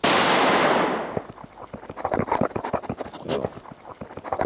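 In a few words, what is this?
gunshot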